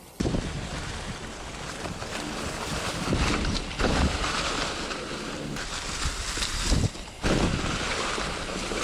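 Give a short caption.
Mountain bike riding along a trail covered in dry fallen leaves.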